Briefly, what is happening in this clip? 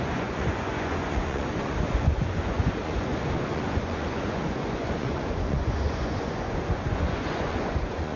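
Ocean waves washing over and around shoreline rocks, with a steady low rumble of wind on the microphone.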